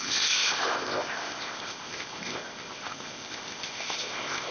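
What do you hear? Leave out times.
Canoe paddle strokes in flat river water: splashing and trickling water.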